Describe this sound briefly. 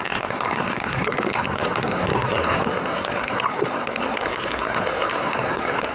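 Heavy rain pouring down on a river and the wet ground and trees around it: a dense steady hiss speckled with many sharp, close drop hits.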